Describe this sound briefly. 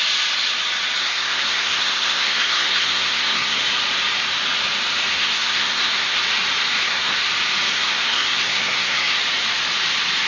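Steam locomotive venting steam in a continuous loud hiss.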